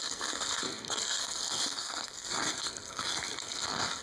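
White packing wrap crinkling and rustling in irregular handfuls as hands unwrap it, with louder crinkles about two and a half and four seconds in.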